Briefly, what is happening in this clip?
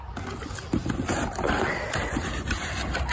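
A cardboard gift box and its paper packing being opened and rummaged through.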